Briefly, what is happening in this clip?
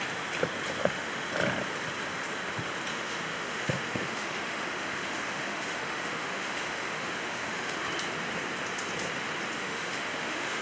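Steady rain falling, an even hiss with a few sharp drop taps scattered through it.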